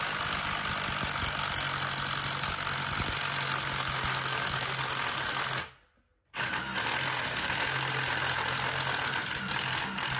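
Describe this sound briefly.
Cordless Makita drill running in long steady bursts with its bit working inside a PVC drain pipe, cutting the plastic.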